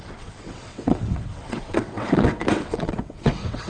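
Ducle Daily child car seat being turned round and set down on a car seat: its plastic shell gives a handful of short knocks and thuds, the sharpest about two and a half seconds in.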